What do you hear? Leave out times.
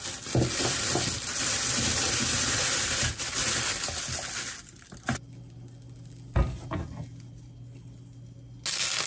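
Kitchen handling noises: a string of clicks and knocks, with plastic crinkling, as plastic trays, containers and a bag are handled.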